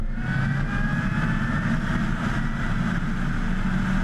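Mission RS electric superbike at speed: the electric motor's high whine climbs slowly in pitch and then holds steady, over heavy wind rush on the onboard microphone.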